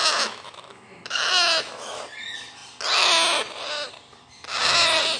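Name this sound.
parrot chick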